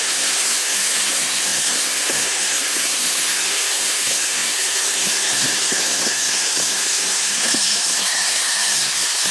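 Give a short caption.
Sheep-shearing handpiece on an overhead machine's drive shaft running steadily as it clips through a sheep's fleece, a loud, unbroken running noise.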